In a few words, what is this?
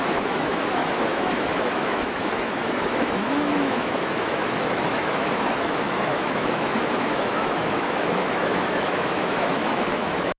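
floodwater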